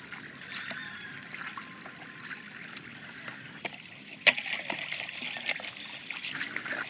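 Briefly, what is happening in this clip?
Water splashing and trickling as it is poured from a bucket over a motorcycle and runs off into a shallow stream, with feet sloshing through the water.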